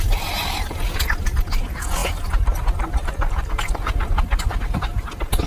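Close-miked wet chewing and lip-smacking with a full mouth of curry and fried rice: a dense run of quick clicks and smacks. Near the start, a brief squelch of a hand mixing rice into gravy.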